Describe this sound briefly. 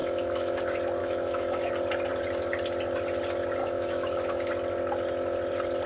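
Julabo ED immersion circulator running: a steady hum from its circulation pump motor, with the bath water churning and splashing lightly around the stirrer.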